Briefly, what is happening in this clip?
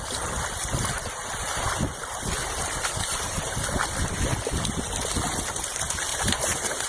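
Shallow water rippling and lapping over a sandy shoreline, a steady wash of water noise with an uneven low rumble underneath.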